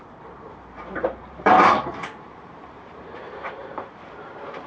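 Metal clunks and a scrape as a motorcycle engine is wiggled against its steel frame, with a few faint knocks and one louder, brief scrape about one and a half seconds in.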